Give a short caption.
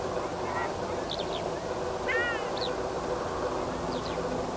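Ruddy shelducks calling: a few scattered short honking calls.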